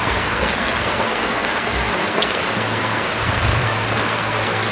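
Heavy rain falling steadily, an even hiss of rain on the ground and vegetation.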